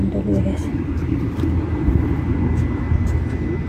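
Steady low rumble of a motor vehicle, with faint murmured voices in the first second and one soft thump about two seconds in.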